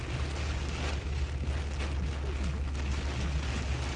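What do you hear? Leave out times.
Steady hiss of rain and wet-road tyre noise from a car being driven, over a low engine and road hum.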